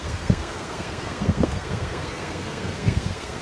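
Wind buffeting the phone's microphone, with a rustle of wind through leaves and a few soft thumps.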